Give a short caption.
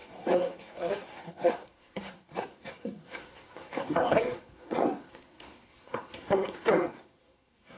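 Bench chisel paring thin shavings from the edge of a softwood board by hand, in a long run of short, uneven scraping strokes. It is cleaning away the last few small bumps to bring the surface flat.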